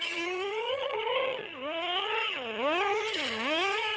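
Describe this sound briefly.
Small two-stroke nitro engine of a Traxxas Slayer RC truck screaming at high revs, its pitch wavering up and down with the throttle.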